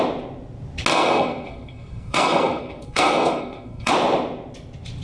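.22 Walther GSP target pistols firing four shots, roughly a second apart, each ringing off in a long echoing tail of an indoor range, heard from beside the target.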